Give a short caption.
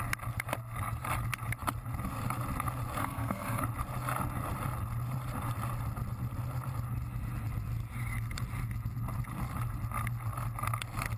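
Wind rushing over the microphone of an action camera mounted on a cyclocross bike racing on a dirt and sand course, with constant rattling and knocks as the bike bounces over the rough ground.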